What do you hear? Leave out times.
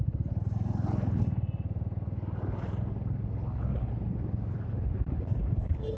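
Bajaj Avenger motorcycle's single-cylinder engine running as it rides along a town road.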